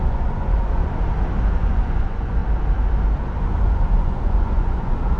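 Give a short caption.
Toyota 100 Series Land Cruiser driving at highway speed with the windows down: steady road and wind noise fill the cabin.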